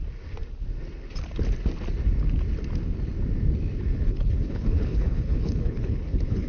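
Wind buffeting the microphone as a mountain bike rides rocky dirt singletrack, with tyre rumble and scattered rattling clicks and knocks from the bike over the rock. It gets louder about one and a half seconds in.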